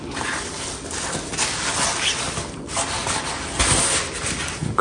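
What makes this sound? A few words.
paper drape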